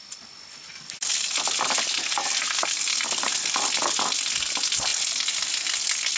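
Hands washing potatoes in a metal basin of muddy water: irregular splashing and sloshing over a steady watery hiss, starting abruptly about half a second in after a quiet stretch.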